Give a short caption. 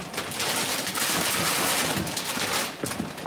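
Boiled crawfish being handled and peeled at a table: shells cracking and crinkling.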